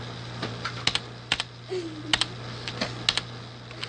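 Irregular sharp clicks and clacks of small hard plastic items being handled and knocked together, about a dozen over four seconds, several in quick pairs.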